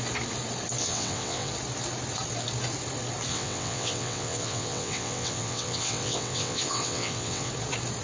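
Hot oil sizzling with small scattered crackles and pops as coils of bochnikha dough deep-fry, with one sharper click about six and a half seconds in.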